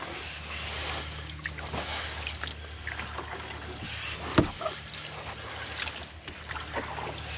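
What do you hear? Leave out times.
Water moving around a canoe on a fast, high river, over a steady low rumble.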